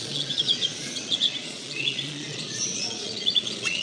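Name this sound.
finch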